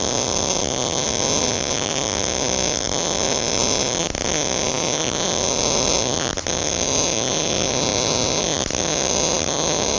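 MIG (gas metal arc) welding arc running steadily at about 17 volts and 195 wire speed, with a few sharp pops, as weld metal is padded across an oversized gap in the steel plates.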